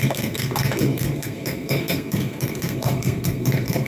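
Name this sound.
fork in bowl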